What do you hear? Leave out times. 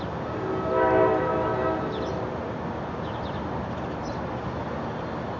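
Distant train horn sounding the grade-crossing signal as a train approaches: long, long, short, long, the first blast faint.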